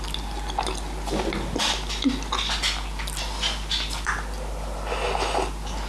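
Close-up mouth sounds of a person chewing a soft brownie, with small wet smacks and clicks. In the second half comes a sip from a mug of tea.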